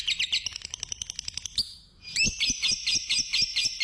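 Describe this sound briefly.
Fischer's lovebird singing a long 'ngekek' chatter: a rapid, almost unbroken stream of high, shrill chirps.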